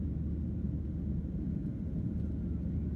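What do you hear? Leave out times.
Steady low cabin roar of a Ryanair Boeing 737-800 in flight, its jet engines and rushing air heard from inside the cabin during the climb after takeoff.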